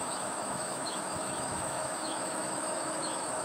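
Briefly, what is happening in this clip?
Outdoor summer ambience.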